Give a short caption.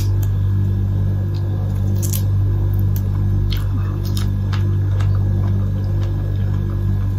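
A person chewing a mouthful of shrimp, with scattered small clicks and smacks of the mouth, over a steady low hum.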